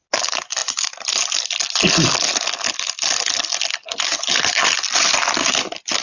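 Foil wrapper of a Panini Select football card pack crinkling and tearing as it is ripped open by hand, in uneven scrunches with a brief break about four seconds in.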